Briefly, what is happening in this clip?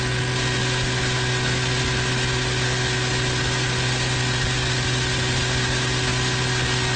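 Outboard motor, freshly tuned with new spark plugs, running at a steady cruising speed: an unbroken low drone under an even hiss of wind and water.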